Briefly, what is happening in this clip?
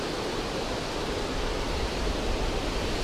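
Wind rushing steadily through the crowns of pine trees.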